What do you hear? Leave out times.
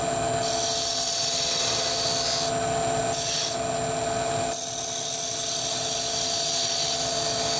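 Wood lathe running with a steady whine while a flat turning tool cuts the spinning wooden top body, in several stretches of scraping hiss.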